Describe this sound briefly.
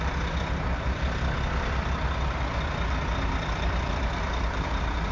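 Heavy street traffic on a wet road: bus and truck engines running close by over a steady hiss of rain and wet tyres.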